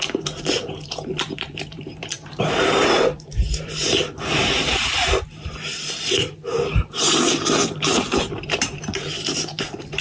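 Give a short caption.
A person eating cooked lamb's head meat by hand, close to the microphone: chewing and crunching, with many short sharp clicks as the meat is pulled apart.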